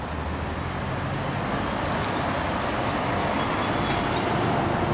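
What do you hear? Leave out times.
Expressway traffic: heavy diesel trucks and cars passing in a steady rush of tyre and engine noise, with low truck engines droning underneath.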